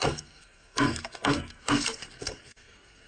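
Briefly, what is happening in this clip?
Wood being chopped with a blade.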